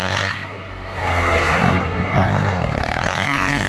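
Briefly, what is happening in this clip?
Swaraj 960 tractor's diesel engine revving hard under heavy load while pulling harrows, its pitch rising and falling repeatedly. The sound drops out briefly several times.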